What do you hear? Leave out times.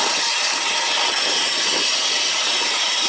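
Wind rushing over a helmet-mounted camera and road-bike tyres rattling and crunching over a dirt road on a fast descent.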